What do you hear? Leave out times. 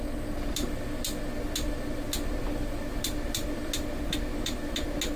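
Detent clicks of the TIME/DIV rotary switch on a Leader LBO-513A oscilloscope as the knob is turned step by step.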